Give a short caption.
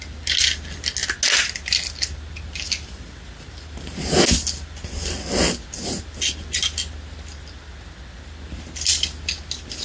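Hard plastic parts of Transformers action figures clicking and clacking as they are handled and their joints and pieces are moved. Irregular scattered clicks, with a few sharper snaps.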